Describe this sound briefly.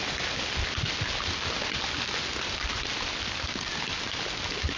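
Deer moving over dry fallen leaves, picked up by a trail camera's microphone: a crackling rustle full of small sharp clicks over a steady hiss.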